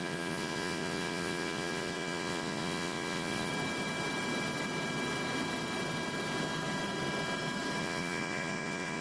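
Helicopter cabin noise in flight: a loud, steady drone with several steady high whining tones over it that hold unchanged throughout.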